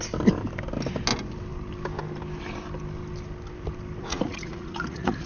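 A small electric motor on the boat humming steadily, a low even drone through the middle, with a few sharp clicks and knocks.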